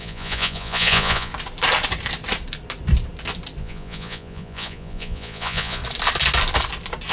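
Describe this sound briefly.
Foil trading-card pack wrappers being torn open and crinkled by hand, in irregular bursts.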